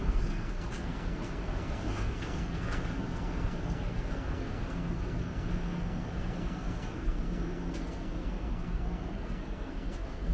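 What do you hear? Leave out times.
Cabin noise inside a moving Bombardier Flexity Outlook low-floor streetcar: a steady low rumble of wheels on rails under a constant hum.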